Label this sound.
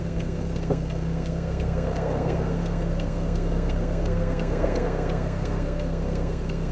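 turn signal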